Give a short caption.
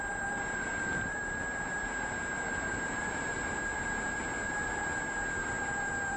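Multiplex FunCub model airplane's electric motor and propeller whining at a steady cruise throttle over a rushing noise, heard from the onboard camera mounted on the plane.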